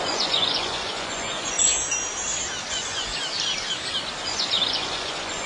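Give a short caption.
Chimes tinkling continuously, many quick high notes over a soft hiss.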